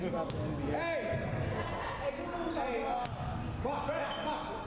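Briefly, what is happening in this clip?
Basketball bouncing on a hardwood gym floor, with sneakers squeaking during play, echoing in a large gym.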